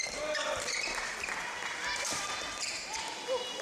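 Badminton doubles rally on an indoor court: shoes squeak in short arcs and feet thud on the court, with sharp clicks from rackets or footfalls. The loudest squeak comes near the end.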